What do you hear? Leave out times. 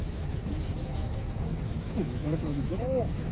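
Steady, high-pitched insect chorus trilling without a break, with a low rumble underneath.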